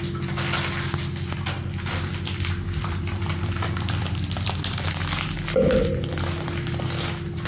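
Soft rustling of hands working flour and dough in a metal basin, over a faint steady hum. About five and a half seconds in, a single sharp metal clank with a short ring.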